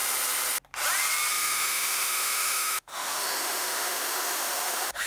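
Small 12-volt cordless pruning chainsaws (Makita DUC101, Milwaukee M12 hatchet, Stihl GTA 26) run one after another on the trigger: a loud, steady motor-and-chain whir in runs of about two seconds. Each run starts with a rising whine as the motor spins up, and there are short breaks between runs.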